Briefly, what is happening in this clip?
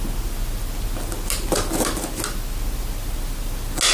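Scattered light clicks and taps as a ferret paws and clambers at the rim of a plastic water basin on a hard floor.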